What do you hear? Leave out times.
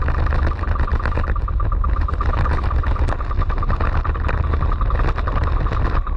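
Engine of a small outrigger fishing boat running steadily, with a constant low rumble beneath a steady hum.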